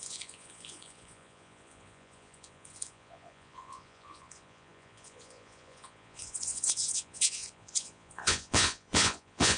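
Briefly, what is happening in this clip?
Chef's knife chopping garlic cloves on a bamboo cutting board.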